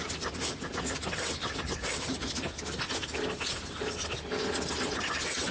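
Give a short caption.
Dogs eagerly licking and smacking at a squeeze-tube treat through the bars of a wire crate: a rapid, irregular stream of wet clicks and scratchy noise.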